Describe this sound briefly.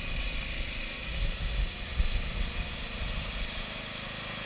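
Radio-controlled walk-behind lawn mower running as it drives across a lawn.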